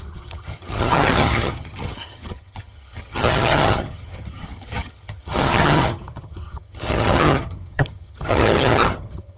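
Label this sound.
IBC tote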